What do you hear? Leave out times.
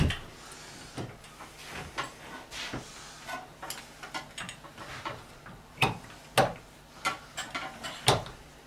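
Scattered clicks and knocks of a metal letterbox tool and its flexible drive shaft being manoeuvred against a door's lever handle.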